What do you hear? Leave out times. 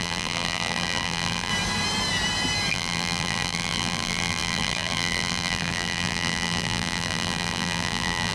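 DJI Avata drone's propellers whining as it flies low and lands, the pitch wavering up and down with the throttle.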